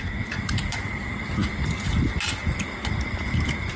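A metal spoon clinks and scrapes against a ceramic plate: a few light, scattered clicks, the sharpest about two seconds in.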